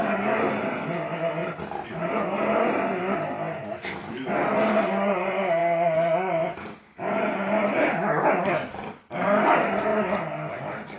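Airedale terrier growling in play while tugging on a rope toy: long growls that run on for several seconds, broken by a few short pauses.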